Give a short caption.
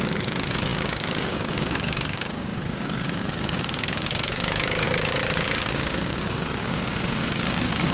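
Engines of several riding lawn mowers running at once, revving as the mowers push against each other.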